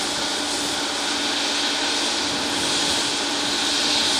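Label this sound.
combine harvester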